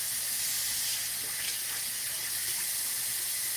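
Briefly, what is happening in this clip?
Bathroom sink tap running steadily while hands take water to rinse shaving lather off the face.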